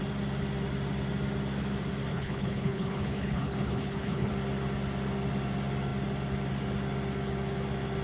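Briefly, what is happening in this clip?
Kubota M6040 tractor's four-cylinder diesel engine running steadily with an even, unchanging note as it pulls a loaded trailer through deep paddy mud.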